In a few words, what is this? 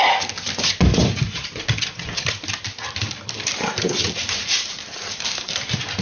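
dog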